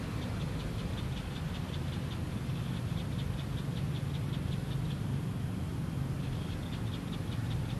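A high, rapid pulsing call, about six pulses a second, over a steady low hum. The pulsing stops about four and a half seconds in and starts again about a second later.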